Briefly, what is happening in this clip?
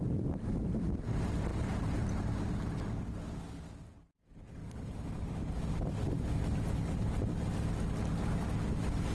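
Wind buffeting the microphone aboard a sailing yacht under way, over a steady low engine hum and the rush of water along the hull.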